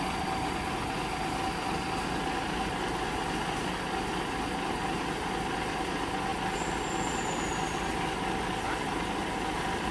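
Isuzu truck's diesel engine idling steadily while the loaded truck stands still on the slope.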